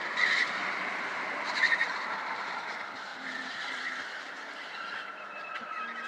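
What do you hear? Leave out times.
Volvo's tyres squealing on a smooth indoor floor as the car accelerates hard and takes a tight turn, heard from inside the cabin.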